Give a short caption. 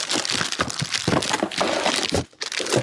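Plastic wrapping crinkling and cardboard packaging rustling, with many small knocks and scrapes, as a wrapped unit is lifted out of its box and the cardboard inserts are handled.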